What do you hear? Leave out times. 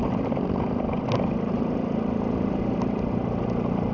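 A vehicle's engine running steadily on the move, a continuous low hum with road noise.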